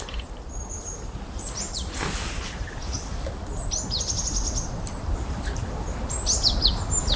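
Small birds chirping in short, high notes, with a quick trill about halfway through and a few falling chirps near the end, over faint low background noise.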